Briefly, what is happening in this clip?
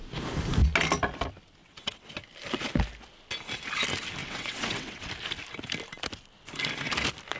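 Footsteps crunching over dry leaves and twigs, with sharp cracks of sticks breaking and a few heavier knocks.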